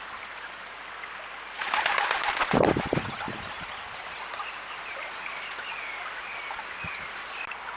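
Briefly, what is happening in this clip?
Shallow stream running steadily, with small birds chirping faintly throughout.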